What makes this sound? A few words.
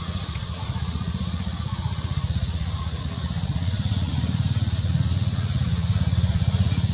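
vehicle engine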